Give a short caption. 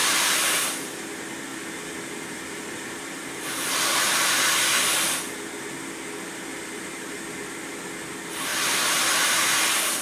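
Quantum PSV pressure support ventilator running.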